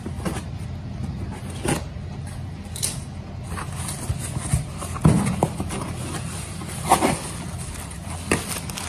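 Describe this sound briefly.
Scissors snipping and scraping through packing tape on a cardboard box, with tape and cardboard tearing and many sharp clicks.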